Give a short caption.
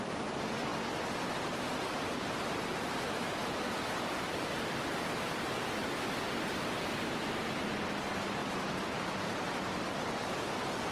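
Wind rushing over the microphone of a camera on a moving motorbike: a steady, loud roar that all but buries the motorbike's engine.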